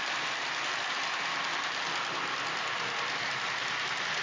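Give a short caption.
HO scale model ore train of hopper cars rolling past, a steady rush of small metal wheels on the track.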